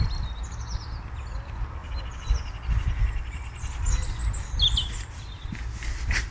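Small songbirds singing and chirping: several short, high phrases and a quick rattling trill. Under them are low, uneven thumps of footsteps on a dirt path.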